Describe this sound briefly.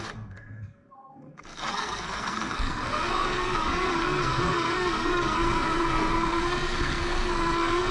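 RC rock crawler's motor and drivetrain whining as it crawls.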